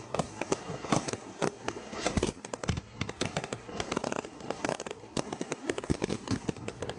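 Fireworks display going off in a dense barrage: many sharp bangs and crackling pops in quick, irregular succession.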